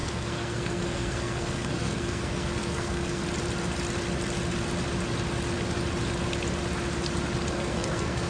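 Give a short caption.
A thin stream of water from a garden hose trickling and splattering onto concrete and stones, steady throughout, with a steady hum underneath.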